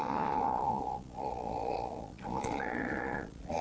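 A person sniffing a beer's aroma with the glass at the nose: three long, faint intakes of breath through the nose, the first the loudest.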